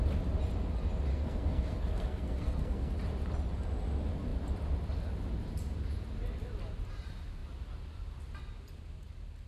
cologne, altstadt, rheinufer, an eisenbahnbrücke
an historischer eisenbahnbrücke, nachmittags, zugüberfahrt im hintergrund aufbau eines marktstandes
soundmap nrw: social ambiences/ listen to the people - in & outdoor nearfield recordings
29 December 2008, ~21:00